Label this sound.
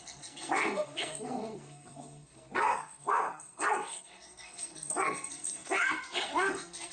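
dog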